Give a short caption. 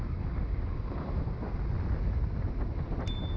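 Wind buffeting a GoPro Hero 6 Black's microphone as a mountain bike rolls along a paved trail: a steady low rumble with occasional light knocks.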